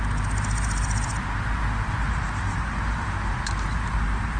Hönower Siedlung, Hoppegarten, Germany - Grasshoppers in Hönow
Recorded on the 16th of July, whilst taking a walk around the area of Hönow - I was testing the micbooster microphones, this is an unedited recording of the crickets. It was a warm day, a bit of wind but it didn't really effect the microphones. The sound at the end is of someone about to sneeze.